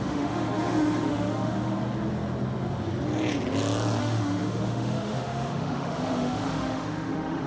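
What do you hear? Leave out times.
Several open-wheel race cars running hard around an oval short track.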